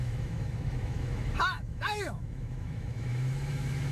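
Supercharged 5.7 Hemi V8 pickup heard from inside the cab, running with a steady low drone off boost just after a full-throttle pull, the drone rising slightly near the end. Two short vocal exclamations come about one and a half seconds in.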